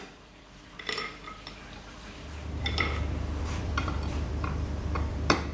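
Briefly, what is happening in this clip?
Hand hammer blows on a red-hot steel piece at the anvil.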